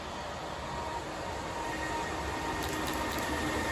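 JR Freight EH500 electric locomotive hauling a container freight train on its approach: a low rumble with a few faint steady humming tones over it, slowly growing louder.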